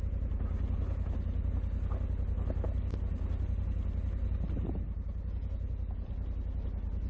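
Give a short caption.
Honda Africa Twin 1100's parallel-twin engine running at steady low revs as the motorcycle rolls along a gravel track, with scattered clicks and knocks of loose stones under the tyres.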